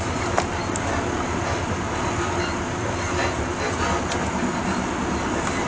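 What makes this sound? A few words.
train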